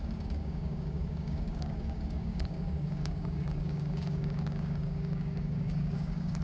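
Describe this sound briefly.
Diesel semi truck's engine droning steadily at highway cruise, heard inside the cab, with tyre noise from the wet road.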